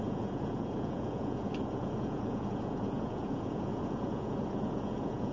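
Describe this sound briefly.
Semi truck's diesel engine idling steadily, heard from inside the cab as a low even drone.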